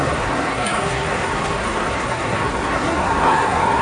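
Steady outdoor town ambience: a low, even hum of distant traffic. A faint held tone joins it about three seconds in and lasts about a second.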